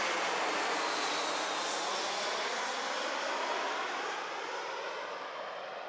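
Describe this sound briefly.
Eurowings Airbus A319 jet airliner passing low overhead on its landing approach.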